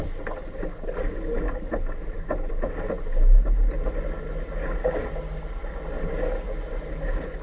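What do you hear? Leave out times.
Inflatable boat under way through choppy water: a steady rush of water and wind with a low rumble, and scattered knocks of the hull meeting the chop.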